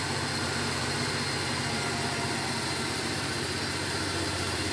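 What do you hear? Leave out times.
Homemade band sawmill running steadily while sawing trembesi (rain tree) timber: a low machine hum under a broad, even hiss.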